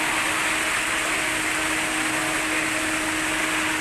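Steady hiss of churning pond water with a constant low motor hum underneath, typical of a fishing-pond aerator running.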